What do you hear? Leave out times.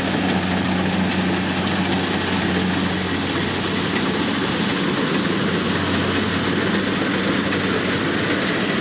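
Kubota DC-70 rice combine harvester working a rice field: its engine runs at a steady hum, with a dense, even mechanical rush from the machine cutting and threshing over it.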